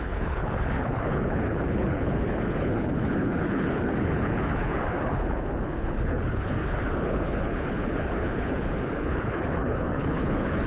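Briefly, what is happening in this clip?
Loud, steady roar of wind and surf on an open shoreline.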